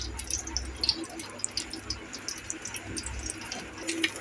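Egg-coated mutton shami kababs shallow-frying in oil on a flat iron tawa: the oil sizzling with a steady run of small, irregular crackles and pops.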